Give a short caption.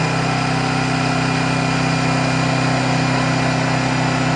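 Milling machine end mill cutting a steel bar, a loud steady machining drone with a strong low tone.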